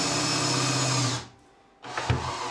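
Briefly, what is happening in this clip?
Handheld power tool working a wooden kitchen worktop, likely for the gas hob.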